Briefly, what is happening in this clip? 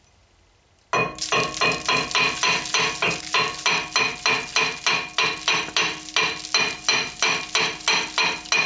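Hammer striking the back of an Opel Corsa D's old cast-iron brake disc to knock it loose from the hub.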